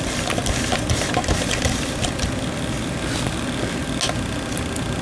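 Hands handling a plastic water bottle: a run of small plastic clicks and crackles, then two sharper clicks about a second apart near the end.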